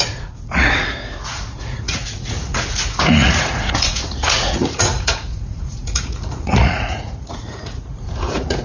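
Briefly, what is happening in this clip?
Scattered light metal clicks and clinks of a socket and small ratchet turning the bolts of an aluminium radiator guard, with a few louder knocks.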